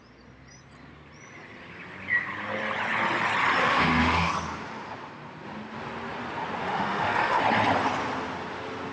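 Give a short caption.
City street traffic: cars pass one after another, each swelling and fading.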